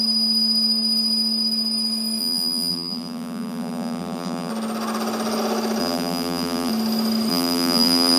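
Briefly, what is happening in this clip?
Metal lathe turning the flange of a Fiat tractor axle shaft while a single-point tool cuts its face: a steady motor hum with a thin high whine from the cut.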